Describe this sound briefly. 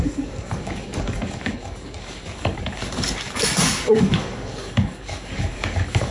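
A cloth towel on a line being dragged and rubbed across a floor mat while a puppy chases and tugs at it: low rough rustling and scuffing, with a few light knocks.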